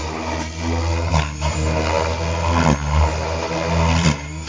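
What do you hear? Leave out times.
Radio-controlled model helicopter in flight: its motor and rotor whine keep rising and falling in pitch as it manoeuvres.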